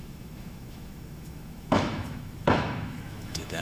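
Two throwing axes striking and sticking in wooden plank targets, one after the other: two sharp impacts a little under a second apart, each with a short ring after it.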